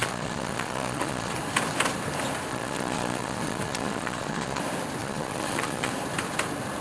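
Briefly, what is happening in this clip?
Open game-drive vehicle driving along a bumpy dirt track: steady engine and road noise, with scattered rattles and knocks as it goes over bumps.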